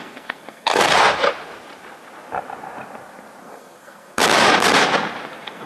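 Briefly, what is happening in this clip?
Aerial firework shells bursting in a display: about ten loud bangs at irregular intervals, some in quick pairs, each trailing off briefly.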